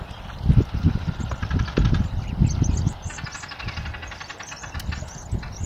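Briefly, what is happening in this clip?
Gusts of wind buffeting the microphone in irregular bursts.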